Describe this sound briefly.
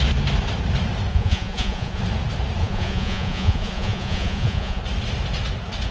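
New York subway trains on elevated track: an R160 F train pulling out and a track geometry car rolling past, a steady loud rumble and clatter of steel wheels on the rails.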